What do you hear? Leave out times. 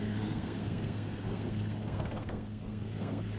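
Sikorsky S-61N helicopter running on the ground with its rotors turning as it taxies: a steady low drone of rotors and turboshaft engines, with a steady high turbine whine over it.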